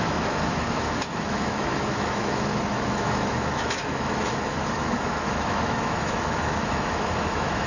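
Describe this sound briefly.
Excavator engine running steadily at a construction site, with a few sharp knocks scattered through.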